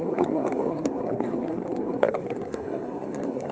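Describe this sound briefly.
A car driving on snow-covered streets, with a steady rushing of tyres through slush and snow picked up from the outside of the car.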